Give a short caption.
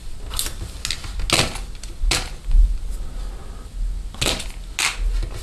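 Sharp, irregular metal clicks and snaps from small pliers working the wire and hook of a flying C spinner lure as it is taken apart, about seven in all.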